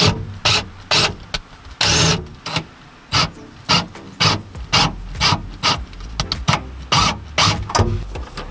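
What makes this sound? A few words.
scraping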